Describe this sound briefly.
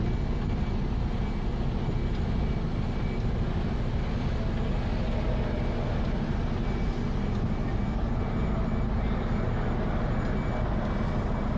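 Truck running steadily: a constant low engine drone mixed with road noise, with a faint steady high whine throughout.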